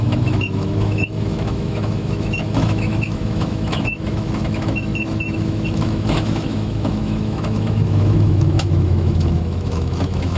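A car engine running loudly and continuously, its pitch drifting slightly up and down, with scattered light clicks and rattles on top.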